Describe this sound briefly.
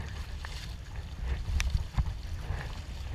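Wind buffeting a GoPro HERO4's microphone on a sea kayak, a gusting low rumble, over faint water splashes from paddling.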